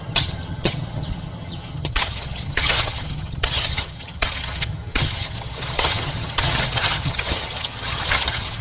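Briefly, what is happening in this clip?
Dry bamboo stems and straw being pulled aside and dug through by hand and with a machete: irregular crackles, snaps and scrapes of brittle stems and soil. A steady high insect trill runs underneath.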